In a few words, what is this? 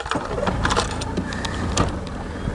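boat motor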